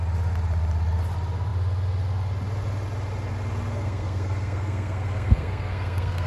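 Steady low engine rumble of a side-by-side utility vehicle driving off, with one short knock about five and a half seconds in.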